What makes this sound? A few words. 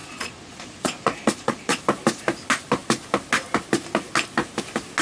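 tap shoes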